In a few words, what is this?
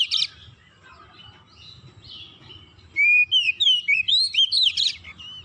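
magpie-robin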